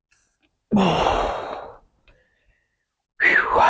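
A man's heavy sigh: a long noisy breath out about a second in, then a short strained voiced exclamation near the end. This is the breathing of effort while straining with a landing net that holds a heavy carp.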